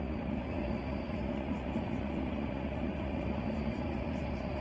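Steady low background hum and hiss of room tone, with no distinct events.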